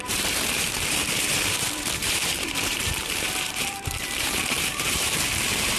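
Clear plastic wrapping crinkling and crackling as hands handle it, almost continuously, with a couple of brief lulls.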